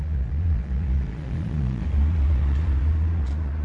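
A motor vehicle passing close by, its engine giving a low rumble that swells and is loudest from about two to three seconds in.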